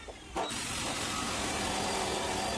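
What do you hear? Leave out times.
Abrasive cut-off (chop) saw cutting steel angle: a loud grinding rush with the motor's high whine sagging under load and climbing again, pausing briefly a few times.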